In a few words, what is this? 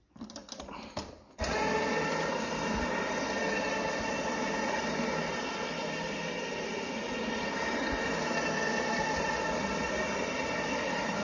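carpet cleaning machine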